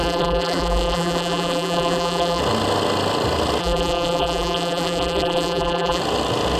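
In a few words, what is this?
motor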